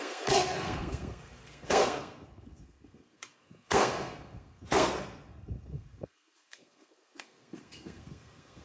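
Four 9mm shots from a Hi-Point 995 carbine, fired at uneven intervals of one to two seconds, each ringing out in the room, followed by a few faint clicks.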